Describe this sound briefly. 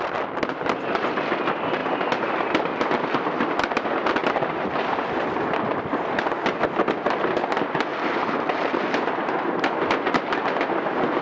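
Many fireworks and firecrackers going off at once, a dense unbroken crackle of overlapping pops and bangs.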